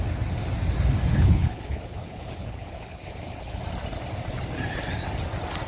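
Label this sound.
truck engine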